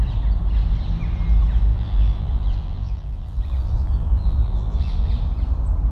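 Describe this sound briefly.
Birds calling repeatedly, among them crows cawing, over a low steady rumble.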